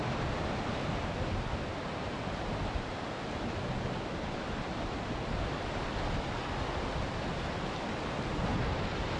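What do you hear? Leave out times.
Loud, steady rushing of a fast mountain river at a crossing point, with wind buffeting the microphone.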